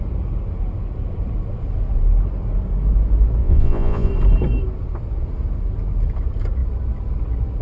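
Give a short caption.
Low steady rumble of road traffic and an idling car, picked up by a dash camera inside the stopped car, as a bus pulls past close alongside.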